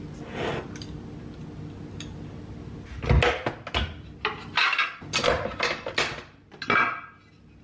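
Removable plates of an electric waffle iron being unclipped, lifted out and handled: a run of sharp hard clacks and knocks over about four seconds, coming after a stretch of faint steady hum.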